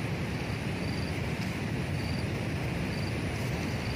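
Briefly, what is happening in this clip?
Insects chirping.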